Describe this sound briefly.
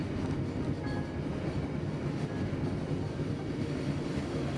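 Indonesian passenger train running along the track, heard from the rear of the last economy coach: a steady rumble of steel wheels on rail.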